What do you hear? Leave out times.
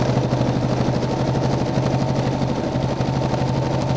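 Domestic sewing machine stitching fast and without a break for free-motion quilting: a steady rapid needle rattle over the motor's hum.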